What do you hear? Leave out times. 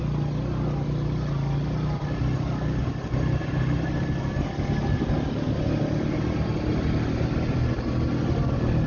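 A motor vehicle's engine running on the move, a steady low hum.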